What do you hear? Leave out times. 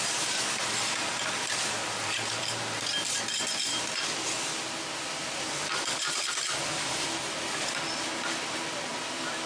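Food frying and sizzling in a pan while it is stirred.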